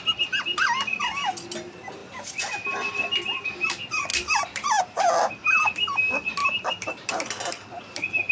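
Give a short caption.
Puppy whining and yipping in many short, high-pitched calls, some falling in pitch, with sharp clicks in between.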